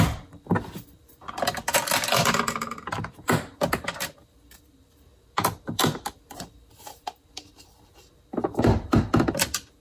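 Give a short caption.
Plastic hooks being snapped into a plastic toy play-truck wall and plastic toy utensils hung on them.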